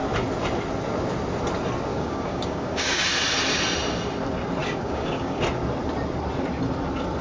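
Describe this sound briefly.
Railway train running along the track, a steady rumble with scattered wheel clicks.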